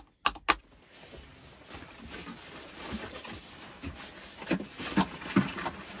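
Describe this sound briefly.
Handling sounds of unpacking a bag and setting electrical parts down on a wooden plank table: rustling of the bag and packaging, with scattered knocks and clicks as objects are put down.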